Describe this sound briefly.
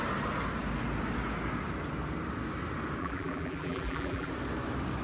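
Outdoor ambience with a steady low rumble.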